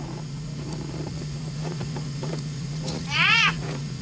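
A sled dog gives one short whine near the end, its pitch rising and then falling, over a steady low hum.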